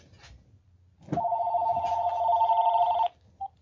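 Mobile phone ringing with an incoming call: a two-tone trilling ring that starts a little over a second in, lasts about two seconds and stops, followed by a short beep.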